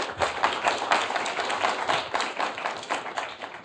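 Audience applause: many people clapping in a dense steady patter that tapers off near the end.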